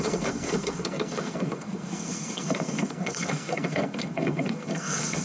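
Screw being tightened by hand with an Allen key into a round LED tail light's mounting bracket: a quick, uneven run of small clicks and ticks as the screw catches and turns.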